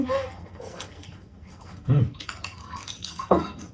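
Tableware being handled during a meal: dishes and cutlery clinking, with a sharp click about three and a half seconds in. A short low voice-like sound comes about two seconds in.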